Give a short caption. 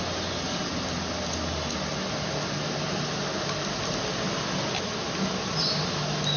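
Steady low hum with scattered small clicks and rattles as test leads and wires are handled.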